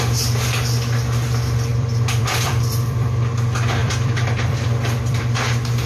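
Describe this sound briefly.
Light clicks and knocks of hands working at a kitchen counter over a steady low hum.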